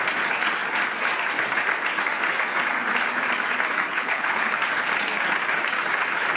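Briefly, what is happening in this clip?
Audience applauding, a steady dense clapping that holds at one level.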